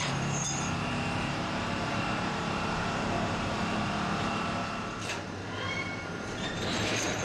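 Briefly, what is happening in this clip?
A heavy engine running steadily.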